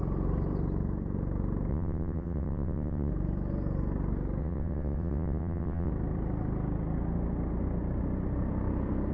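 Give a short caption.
Go-kart motor running at speed, heard from the driver's seat, its note rising and falling as the kart is driven through the corners, with a few brief dips.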